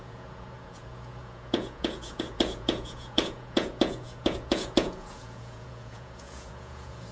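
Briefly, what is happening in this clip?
White chalk in a chalk holder writing on a green chalkboard: runs of quick taps and short scratching strokes, one run per character or word, with brief pauses between.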